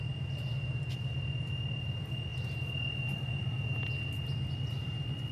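Steady low rumble of an approaching diesel locomotive hauling a freight train, with a thin steady high whine above it and a few faint ticks.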